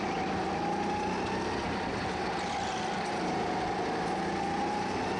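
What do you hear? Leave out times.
Go-kart engine heard from onboard, running hard.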